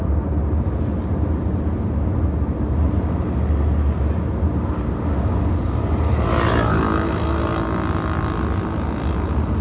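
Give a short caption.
Steady low rumble of a car's engine and tyres on the road, heard from inside the moving car's cabin.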